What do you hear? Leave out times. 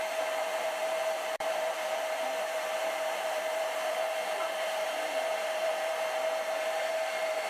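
Electric air pump running steadily and inflating a large vinyl beach ball: a constant hum over a rushing hiss of air, unchanging in pitch.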